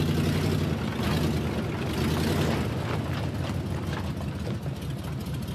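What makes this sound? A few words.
vehicle engine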